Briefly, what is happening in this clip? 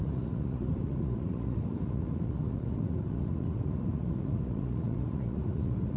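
Steady, loud cabin rumble of a Boeing 737-900ER on descent with flaps extended: its CFM56-7B engines and airflow over the wing heard from a window seat above the wing. A faint steady tone sits above the rumble.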